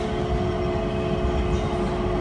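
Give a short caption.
Changi Airport SkyTrain, a driverless people-mover car, running along its track as heard from inside the car: a steady rolling hum with a few held tones and occasional faint clicks.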